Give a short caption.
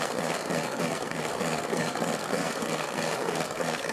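Electric hand mixer running steadily, its twin beaters whipping egg whites and hot sugar syrup in a stainless steel bowl into a stiff meringue.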